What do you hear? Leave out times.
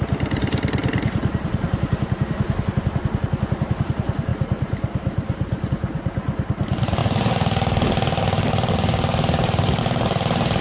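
Boat engine idling with an even low throb.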